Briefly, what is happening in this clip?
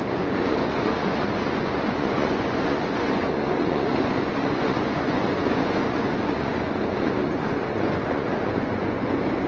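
Motorcycle engine running at a steady cruise, its drone mixed with wind rush on the microphone, holding an even level with no revving or gear changes.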